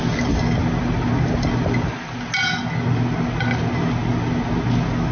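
A utensil strikes a ceramic plate with one sharp, ringing clink about halfway through, followed by a couple of lighter taps, over a steady low hum.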